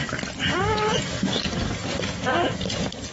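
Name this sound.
puppy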